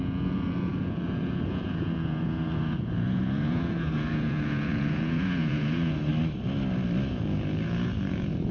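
Enduro dirt bike engine climbing a steep hill under load, its revs rising and falling repeatedly as the throttle is worked. The engine note fades out near the end.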